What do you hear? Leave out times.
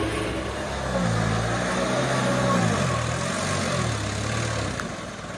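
Diesel engine of a loaded Mitsubishi dump truck running under load on a dirt track.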